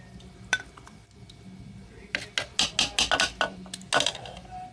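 Plastic ladle knocking and clinking against a ceramic slow-cooker crock and soup bowl while ladling soup: one tap about a second in, then a quick run of about a dozen clinks and knocks in the middle, the last one ringing briefly.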